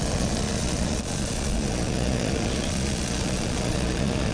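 Hot air balloon's propane burner firing: a loud, steady roar that starts abruptly a moment in.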